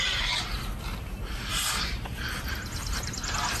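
Outdoor ambience: scattered bird chirps and a brief fast trill near the end over a steady low rumble.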